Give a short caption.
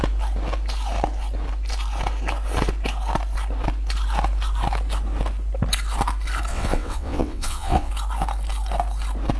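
Close-miked crunching and chewing of ice, many sharp crunches one after another, over a steady low hum.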